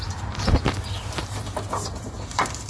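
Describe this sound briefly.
A rubber coolant hose being worked loose at a radiator fitting, with scattered small clicks and rubbing.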